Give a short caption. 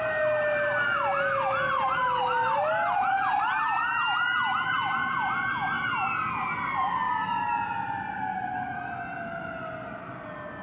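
Fire engine and ambulance sirens on an emergency run, several sirens overlapping, some in a slow wail and others in a fast yelp.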